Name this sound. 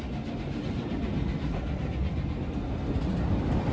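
train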